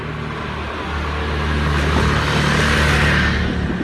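Motor scooter passing close by on the street, its engine and tyre noise swelling to a peak about three seconds in and then falling away.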